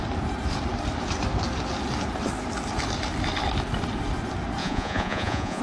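Scattered clicks, taps and rustles of a plastic-wrapped sunglasses box being handled, over a steady low background rumble.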